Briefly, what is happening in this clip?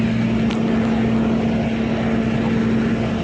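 A vehicle engine idling: a steady low hum that holds one pitch throughout.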